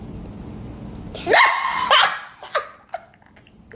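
Two loud, short barks about half a second apart, each rising sharply in pitch, followed by a couple of faint clicks.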